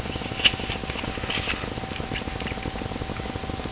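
Playing cards being handled: a sharp click about two-thirds of a second in, then a few light taps and rustles over the next two seconds, over a faint steady hum.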